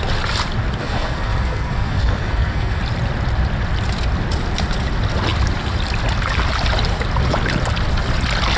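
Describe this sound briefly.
Shallow creek water rushing steadily over sticks and debris where a small debris dam has just been broken open, with occasional splashes and a low wind rumble on the microphone.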